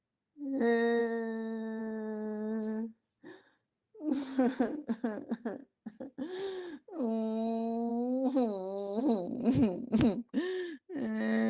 Speech > Solo speech
This is Dr Yemisi Ekor imitating an older child crying. Recorded in a room with minimal background sound on my iPhone 12, no processing. We use this sound to enhance realism of healthcare simulations. First used University of Ghana Medical Centre MTSC for SimPACT May 2025.